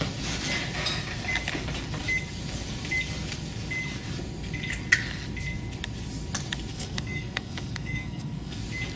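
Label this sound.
cardiac monitor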